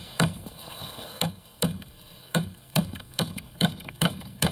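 A hammer driving a nail into a wooden post: about a dozen sharp blows, roughly two or three a second, with a short pause after the first two.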